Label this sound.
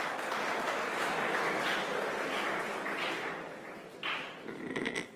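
audience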